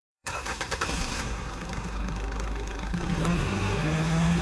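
A truck engine starting up with a short rattle of clicks, then running steadily, getting louder with its pitch rising a little about two and a half seconds in.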